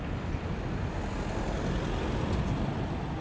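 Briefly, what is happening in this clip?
Steady rushing of vehicle travel and wind on a moving microphone.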